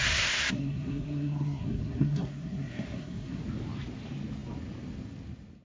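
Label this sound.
wood fire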